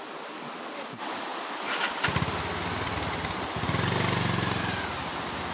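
Motorcycle engine starts about two seconds in, revs up briefly, then runs steadily, over the rush of a stream being forded.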